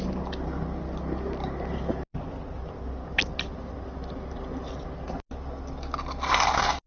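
Close-up sounds of a person biting and chewing crispy fried calamares and chicharon (pork rinds), in short clips cut together. The loudest crunch comes a little past halfway.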